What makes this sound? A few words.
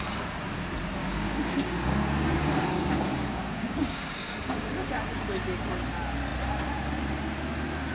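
vehicle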